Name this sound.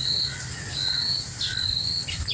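insects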